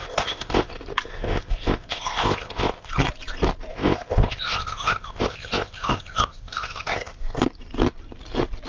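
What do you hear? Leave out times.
Thin, hard balloon ice being bitten and chewed, a dense run of rapid, crisp crunches and cracks.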